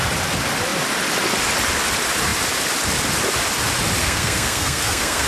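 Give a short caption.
Floodwater rushing steadily over the edge of a road and splashing down into shallow water, a continuous loud wash.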